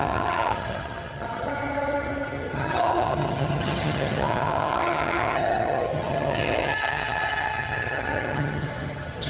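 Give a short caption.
A futsal ball being kicked and bouncing on a wooden sports-hall floor, a run of sharp thuds that echo in the hall, under steady shouting voices.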